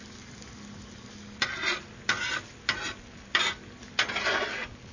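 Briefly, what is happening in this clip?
Eggs sizzling on a hot steel flat-top griddle.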